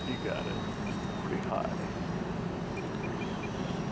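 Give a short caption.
Twin electric ducted fans of a Freewing F-22 RC jet on 8S power in flight, a steady rushing whine carried over wind noise, with faint voices in the background.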